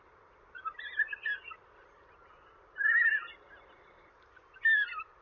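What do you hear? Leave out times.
Canvasback duck calls.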